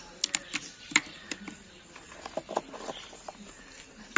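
Broken terracotta pieces knocking and scraping against each other and the clay pot as a hand arranges them in its bottom: a handful of sharp clinks among faint scratching.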